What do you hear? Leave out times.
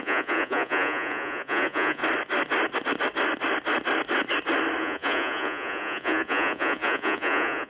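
ATS-20 receiver's speaker hissing with static across the 27 MHz CB band.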